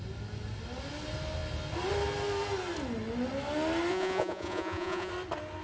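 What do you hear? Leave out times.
Drag-racing motorcycle launching hard down the strip. The engine note climbs steeply and drops back several times as it shifts through the gears.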